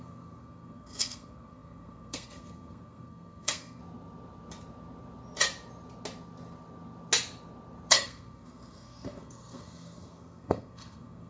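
Fillet knife clicking and tapping against a hard cutting board while a small jack fillet is trimmed: about nine sharp, irregular clicks, the loudest near the middle, over a steady low hum.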